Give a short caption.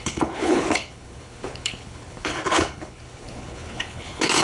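Cardboard product box being opened and handled: scattered clicks, scrapes and knocks of flaps and packaging.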